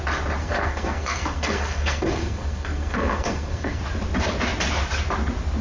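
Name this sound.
hand tools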